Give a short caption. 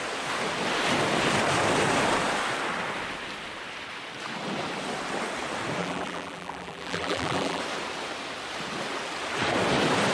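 Ocean surf.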